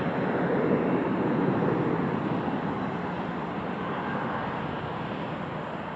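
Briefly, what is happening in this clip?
Jet engines of a Boeing 757 airliner landing: a steady rush with two held whining tones.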